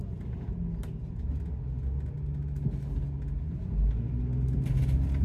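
Bus engine and running gear heard from inside the bus on the move: a steady low rumble that grows louder over the last couple of seconds, with a few brief rattles near the end.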